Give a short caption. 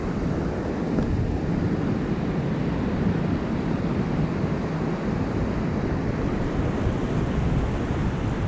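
Small waves washing steadily onto a sandy shore, with wind rumbling on the microphone.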